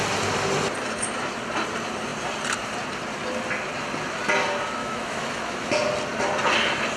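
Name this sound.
ship horn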